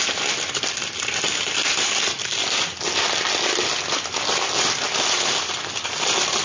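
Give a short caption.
Plastic packaging crinkling and rustling as it is handled.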